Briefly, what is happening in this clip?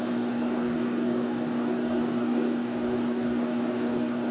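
Precision Matthews 1236-T lathe running at a steady pitch, with a constant hum over an even hiss, while a carbide parting tool feeds under power into a 304 stainless steel bar. The cut goes smoothly, without chatter or squeal, and the chip peels off cleanly.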